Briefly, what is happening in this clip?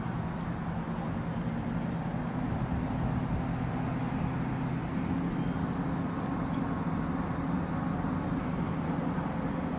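Steady low engine hum.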